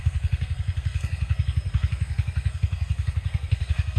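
An engine running steadily, heard as a low, even beat of about nine pulses a second.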